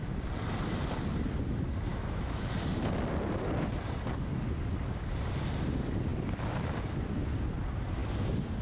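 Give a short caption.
Wind rushing over an action camera's microphone during a fast descent down a snowy run.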